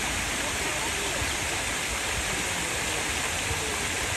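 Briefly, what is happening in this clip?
Steady rushing of running water, even and unbroken, with no call or splash from the heron standing above it.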